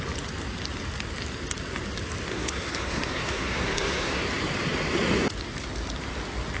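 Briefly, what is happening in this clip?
Potatoes, onion, pancetta and cavolo nero frying in butter and oil in a frying pan, sizzling steadily with frequent small pops and spits.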